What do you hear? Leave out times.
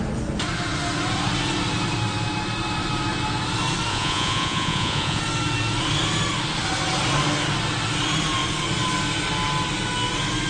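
A small radio-controlled helicopter in flight: a steady high whine from its motor and spinning rotors. The pitch rises and dips slightly now and then as the throttle and rotor speed change.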